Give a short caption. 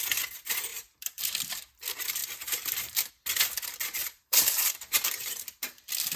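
Aluminium foil crinkling and rustling in irregular bursts as hands work over it on a baking sheet.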